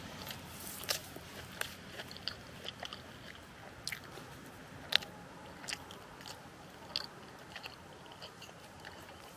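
A person chewing a bite of sandwich, with soft crunches and mouth clicks at irregular moments.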